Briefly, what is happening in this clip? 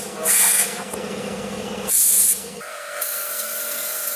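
Compressed-air blow gun firing short hissing blasts, about seven of them, to blow dust out of the engine bay and air filter housing, over a steady machine hum.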